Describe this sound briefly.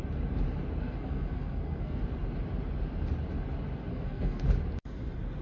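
Car road noise heard from inside the cabin while driving: a steady low rumble of tyres and engine.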